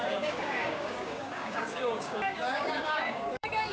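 Chatter of several people talking at market stalls, overlapping voices with no single clear speaker. The sound breaks off briefly near the end at an edit.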